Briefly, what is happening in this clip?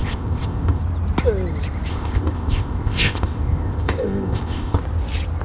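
Tennis rally on a hard court.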